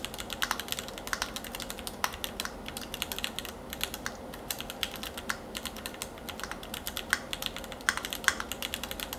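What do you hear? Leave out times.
Continuous typing on a Keychron Q2, a gasket-mounted aluminium mechanical keyboard fitted with Gateron Yellow Pro linear switches, with no foam added under the board.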